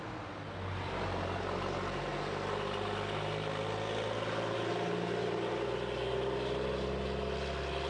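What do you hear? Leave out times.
Scania 4-series V8 tractor unit with a loaded trailer pulling away and accelerating up through the gears.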